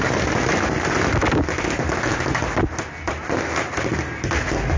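Firecrackers going off in quick succession: a dense crackle for the first few seconds, then more scattered sharp bangs.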